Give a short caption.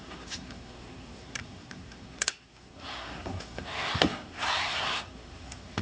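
HO scale model locomotive handled and rolled along the track by hand.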